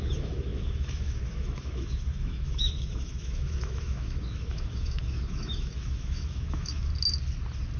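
Small birds chirping a few times in short high notes, about two and a half seconds in and again in a cluster later on, over a steady low rumble.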